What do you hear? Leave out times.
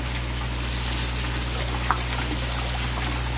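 A steady stream of water pouring from a pipe outlet into a koi pond, splashing continuously on the surface, over a low steady hum.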